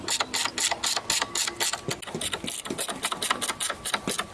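Socket ratchet wrench clicking rapidly and evenly, about five clicks a second, as a bolt is driven in; the clicking stops just before the end.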